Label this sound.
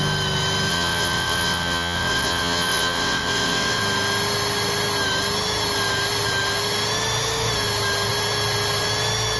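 cordless drill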